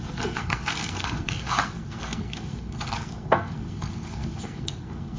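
Forks and spoons tapping and scraping on plates and cups as people eat, with scattered light clicks and one sharper click a little past halfway, over a steady low hum.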